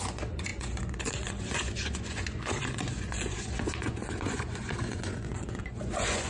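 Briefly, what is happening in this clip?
Hands opening a cardboard gift box, handling a paper card and pulling plastic bubble wrap off a mug.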